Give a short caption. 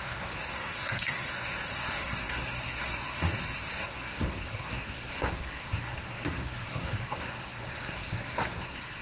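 Wooden spoon stirring shredded cabbage and carrots in a nonstick frying pan over a steady low sizzle.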